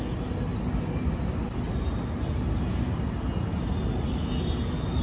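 Steady low outdoor rumble with no distinct events, and a brief faint high-pitched chirp a little under two and a half seconds in.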